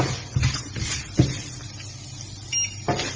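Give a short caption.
Spatula stirring peanuts, dal and mustard seeds as they fry in oil in a nonstick pan: irregular soft taps and scrapes over a faint sizzle.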